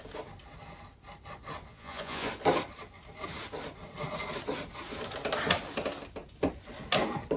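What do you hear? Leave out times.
Drawknife shaving a wooden axe handle clamped in a shaving horse: a series of uneven scraping strokes, each peeling off a shaving.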